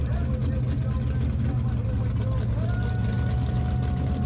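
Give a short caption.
Drag car engine idling with a steady low rumble under crowd chatter.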